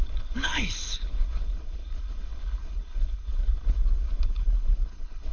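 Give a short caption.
Snowboard sliding and scraping over snow, with wind buffeting the body-worn camera's microphone as a steady low rumble.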